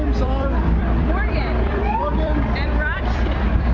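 People talking over the steady low rumble of city street traffic.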